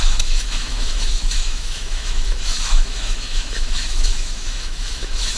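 Gloved hands scooping and scraping wet sand while digging out a razor clam, a few short scratchy swishes under a steady low rumble.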